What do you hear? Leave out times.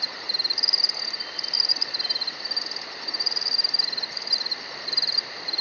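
Crickets chirping: runs of short, shrill chirps over a fainter, very high, fast trill.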